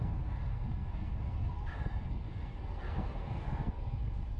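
Steady wind rumble and road noise heard while riding a road bike on the road, loud and continuous, heaviest in the low end.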